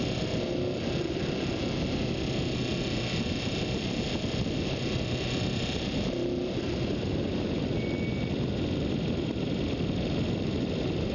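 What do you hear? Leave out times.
Steady wind rush buffeting a moving camera's microphone at descending speed, a dense low rumble that keeps one level throughout.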